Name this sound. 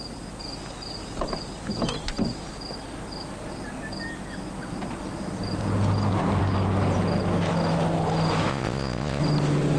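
car door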